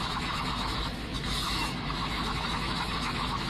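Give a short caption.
Stir stick scraping round the inside of a paper cup, mixing epoxy resin tinted with alcohol ink, in short repeated scrapes.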